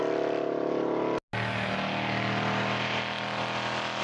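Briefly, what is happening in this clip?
Chevrolet Pro Truck race engine revving hard on a hill climb.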